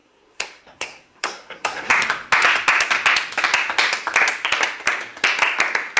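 A small group of people clapping. A few separate claps start it about half a second in, then it builds into steady applause from about two seconds in.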